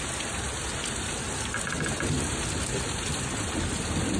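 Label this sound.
rain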